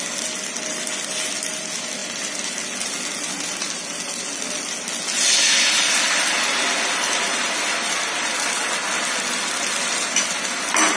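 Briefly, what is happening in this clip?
Maize-flour batter sizzling on a hot, oiled nonstick tawa as small thepla are poured and spread with a spoon.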